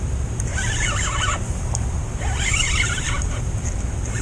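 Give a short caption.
Spinning reel being cranked in short spurts while a hooked speckled trout is brought in.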